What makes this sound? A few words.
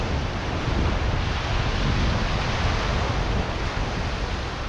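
ocean surf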